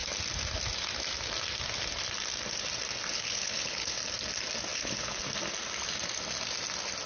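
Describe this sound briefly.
Heavy rain falling on a town street and rooftops, a steady loud hiss.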